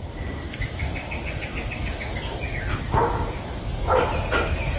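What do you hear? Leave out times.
Steady high-pitched drone of insects, crickets or cicadas.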